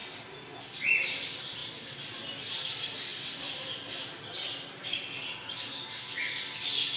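Short high-pitched animal squawks and chirps, twice standing out clearly, over a steady hiss of shop background noise, with a couple of sharp knocks.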